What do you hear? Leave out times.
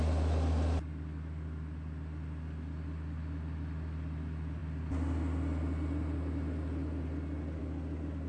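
Compact cab tractor's engine running at a steady pitch with a low drone.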